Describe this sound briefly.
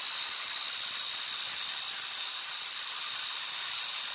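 Miter saw with a Mollar TCT (carbide-tipped) metal-cutting blade running and cutting slowly through a metal bar: a steady high whine over a continuous gritty hiss from the teeth in the metal.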